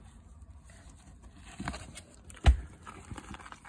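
Handling noise from bringing a vinyl LP out of its sleeve: faint rustling and light clicks, with one sharper knock a little under three seconds in.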